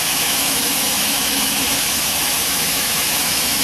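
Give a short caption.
Pressure-washer flat surface cleaner running over block paving: a steady, loud hiss of the high-pressure jets from its spinning spray bar striking the bricks under the hood.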